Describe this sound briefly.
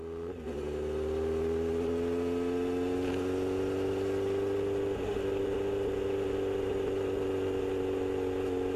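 Kawasaki Z900RS inline-four engine running through a Misty Kintaro short-pipe muffler with a steel L silencer, heard from the rider's seat while cruising.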